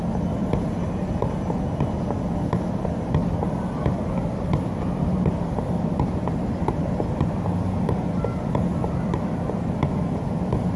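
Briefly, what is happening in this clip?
Soccer ball being juggled on the feet.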